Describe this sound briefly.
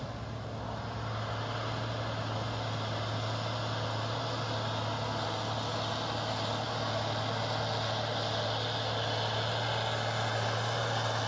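Heavy diesel truck with a tandem-axle trailer driving past close by.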